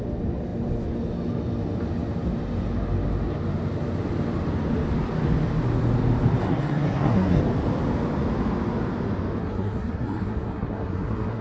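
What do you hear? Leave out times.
Street ambience.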